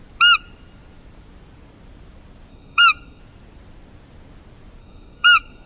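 Three short, high, squeaky roe deer fiep calls, about two and a half seconds apart, of the kind used to draw in a roe buck.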